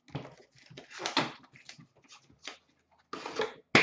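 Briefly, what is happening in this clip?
Handling noise from sealed hockey card boxes and a metal card tin being picked up and set down on a glass counter.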